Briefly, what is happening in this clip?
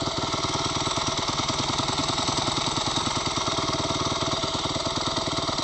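Dirt bike engine heard close-up while riding a trail.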